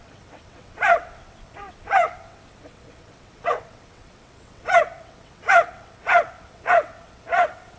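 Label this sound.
dog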